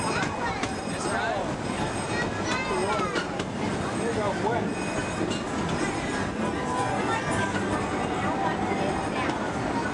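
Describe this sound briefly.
Narrow-gauge steam train running along, heard from an open-sided passenger coach: a continuous rumble and rattle of the cars on the track.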